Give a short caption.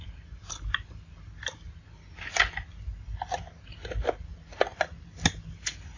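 Carrot chunks knocking against the plastic bowl of a Kenwood mini chopper as they are put in by hand, a string of irregular faint clicks and taps.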